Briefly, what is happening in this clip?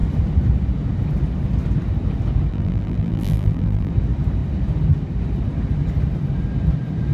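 Airbus A320 cabin noise during the landing roll: a loud, steady low rumble of the jet engines and the wheels on the runway.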